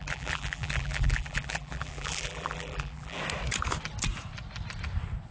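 Footsteps crunching through dry grass and brush, a quick run of irregular clicks and rustles that thins out, with two sharper snaps about half a second apart near the middle.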